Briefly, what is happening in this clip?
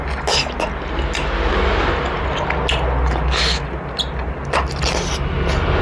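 A person eating noodle soup close to the microphone: biting and chewing with wet mouth sounds and short sharp clicks, over a steady low hum.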